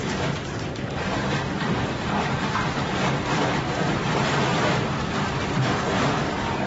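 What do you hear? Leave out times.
Mice scurrying and scrabbling in and around a clear plastic bucket trap: an irregular patter of small scratches, scrapes and light clicks of claws on plastic and wood.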